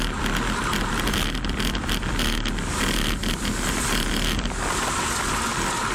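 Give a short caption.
Steady wind rush and road noise on a bicycle-mounted camera's microphone at about 50 km/h, with motor traffic running alongside.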